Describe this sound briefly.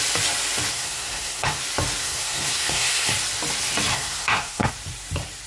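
Raw chicken pieces frying with garlic, ginger and red onion in a nonstick frying pan: a loud sizzle that slowly dies down.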